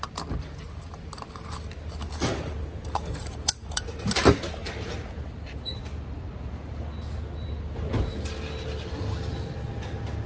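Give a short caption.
Steady low vehicle rumble with scattered clicks and knocks.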